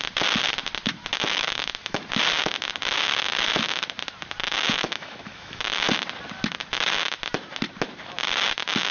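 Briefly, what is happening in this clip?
Panda 'Bagua' firework cake firing: a quick run of sharp shots.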